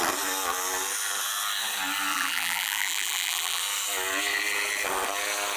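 Bosch corded jigsaw running and cutting a circle through a thin plywood sheet, its motor note dipping briefly a few times as the blade takes the curve.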